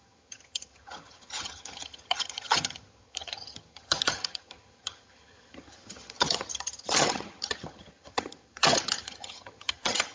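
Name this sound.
handling noise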